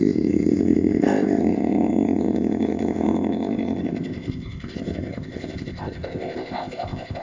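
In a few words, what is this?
motorcycle engine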